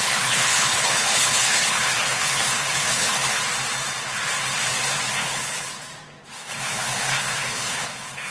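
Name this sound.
lottery ball cage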